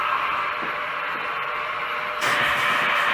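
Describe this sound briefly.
Model railway trains running on the layout.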